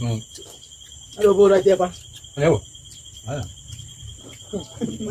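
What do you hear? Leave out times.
Crickets trilling steadily at a high pitch behind a conversation between several people.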